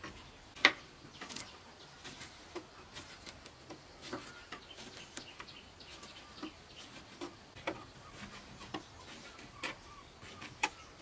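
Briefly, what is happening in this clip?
Knife slicing sausage on a plastic cutting board: irregular sharp taps and clicks as the blade meets the board.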